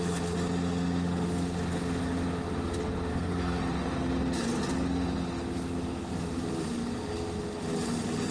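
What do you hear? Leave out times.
Gas push lawn mower's small engine running steadily as it cuts tall grass, its pitch wavering a little with the load.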